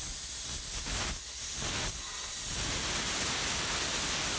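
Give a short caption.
Plasma cutter cutting steel plate: a loud, steady hiss of the arc and compressed air.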